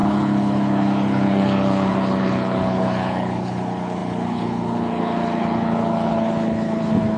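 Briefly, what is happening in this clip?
ACA Allertor 125 rotating outdoor warning siren, reverse-wired, sounding a steady alert tone as its horn rotates. The chord holds with its pitch sagging slightly.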